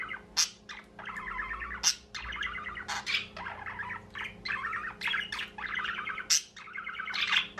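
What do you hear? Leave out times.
Budgerigars chattering.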